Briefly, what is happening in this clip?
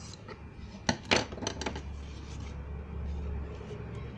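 Hands handling and rubbing a tape-wrapped plastic shipping parcel as it is being opened.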